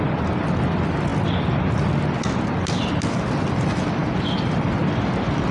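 Steady outdoor background noise with a low rumble, and a few light clicks near the middle.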